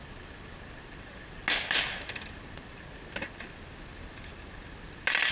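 Rifle shots: two sharp cracks close together under two seconds in, a fainter one in the middle, then a rapid string of shots near the end.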